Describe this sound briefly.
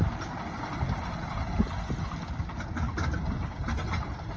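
The Wright Cyclone nine-cylinder radial engines of a Boeing B-17G Flying Fortress running at idle with a deep, steady rumble.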